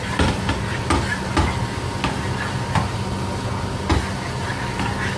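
Wooden spoon stirring a sauce in a nonstick frying pan, knocking against the pan about six times over a steady low hum.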